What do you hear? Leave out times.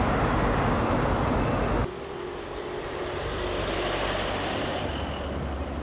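Road traffic noise from vehicles driving on a city street, made of several clips cut together.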